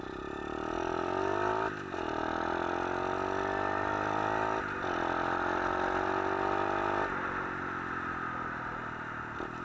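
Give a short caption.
A 125cc pit bike engine running under way from the rider's seat.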